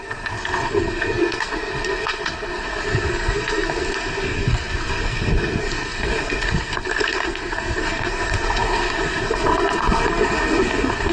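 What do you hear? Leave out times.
Underwater pool sound heard from below the surface: a steady hiss and faint hum of water, with gurgling bubbles from the divers and many scattered sharp clicks and knocks from the underwater hockey play.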